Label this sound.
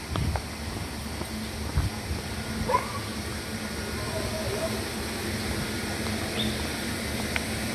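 bird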